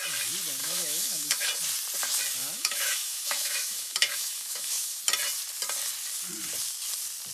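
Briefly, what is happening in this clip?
Toad meat sizzling as it fries in a hot pan, with a metal spatula scraping and clacking against the pan as it is stirred again and again.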